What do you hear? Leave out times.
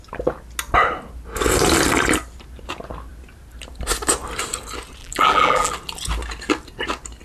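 Close-miked eating.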